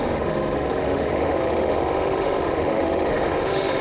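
Vespa scooter engine running at a steady speed while riding along the road.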